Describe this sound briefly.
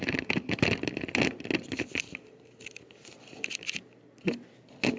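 Handling noise from a hand-held camera moved about close to the body.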